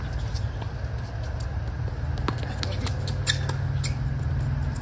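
Tennis rally on a hard court: racket strikes on the ball and ball bounces come as sharp pops every second or so, the loudest about three and a half seconds in, over a steady low rumble.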